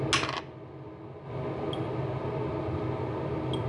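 A brief clink of metal kitchenware, such as a utensil against a cooking pot, about a third of a second in. A steady low hum continues underneath.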